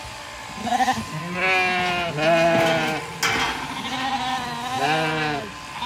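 Zwartbles lambs bleating, about four separate calls, two of them long and drawn out: they are calling for their ewe, whom they don't recognise after her shearing.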